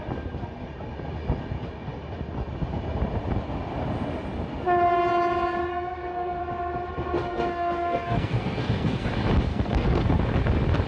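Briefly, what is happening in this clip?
Passenger train running on the rails, wheels clattering.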